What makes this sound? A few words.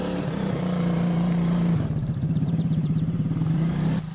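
vehicle engine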